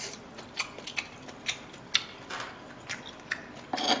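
Close-miked chewing of a mouthful of fried rice: small irregular mouth clicks and soft crunches, a few a second, with a fuller burst of noise about four seconds in.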